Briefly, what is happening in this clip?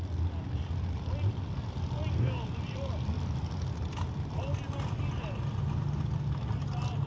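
Race truck engines running at a dirt track.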